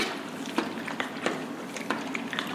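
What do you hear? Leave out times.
Water sloshing inside a plastic film developing tank as it is rotated and inverted by hand for agitation.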